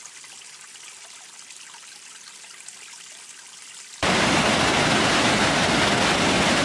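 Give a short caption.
Running water: first a small creek trickling faintly over rocks.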